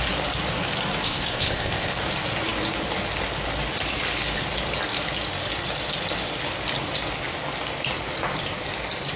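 Battered cauliflower florets deep-frying in hot oil in a steel kadai: a steady sizzle full of fine crackles as they fry toward golden and crisp. The sound breaks off for a moment near the end.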